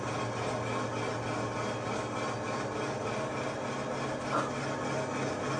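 Vertical CNC alloy-wheel repair lathe cutting the face of a spinning aluminium alloy wheel at an enlarged feed speed: a steady machine hum with cutting noise. A brief sharp sound stands out about four seconds in.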